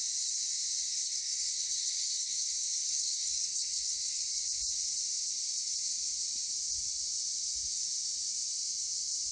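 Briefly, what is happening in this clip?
Cicadas singing together in a steady, high-pitched, unbroken buzz.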